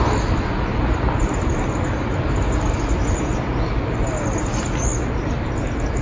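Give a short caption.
A flock of small birds, which the uploader takes for chimney swifts, giving many short, high chittering calls in repeated clusters, over a steady low rumble.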